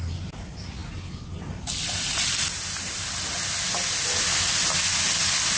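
Chopped garlic frying in cooking oil in a nonstick pan, sizzling. The sizzle starts suddenly about two seconds in and grows louder, with a wooden spatula stirring through it.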